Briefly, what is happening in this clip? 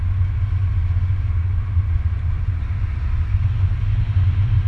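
Wind rushing over the microphone of a camera in paraglider flight: a steady low rumble with a fainter hiss above it.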